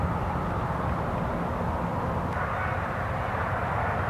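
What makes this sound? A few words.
engine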